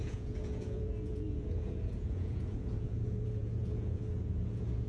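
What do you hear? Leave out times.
A wheelchair being pushed along an airport jet bridge.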